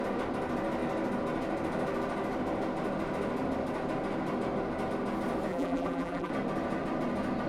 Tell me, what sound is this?
Sound effects > Objects / House appliances
Faulty Bathroom Fan
Recording of a faulty, rattling bathroom fan.
fan, bathroom, faulty, motor, rattle